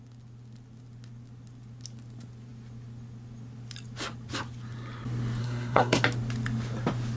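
A few light clicks and taps from small tools being handled, in two short clusters in the second half, over a steady low hum that grows louder partway through.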